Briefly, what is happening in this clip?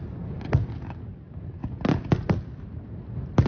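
Aerial firework shells bursting overhead in a display: many sharp bangs in irregular succession, often several in quick clusters, with hardly a pause between them.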